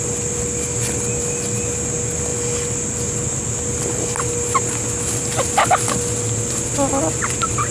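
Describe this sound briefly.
Foraging Barred Plymouth Rock and Hamburg hens.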